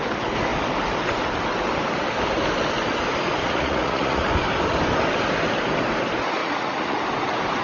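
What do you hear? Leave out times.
Fast, choppy river water rushing steadily over rocks.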